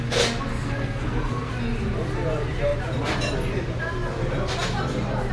Sao Paulo, Liberdade, small restaurant
- Liberdade, São Paulo, Brazil